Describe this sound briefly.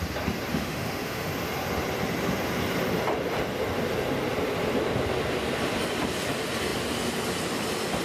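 JR Kyushu KiHa 185 series diesel railcars running slowly into a station, with wheels rumbling over the rails and track joints. In the latter part there is a steady low diesel engine hum as a train stands or creeps at the platform.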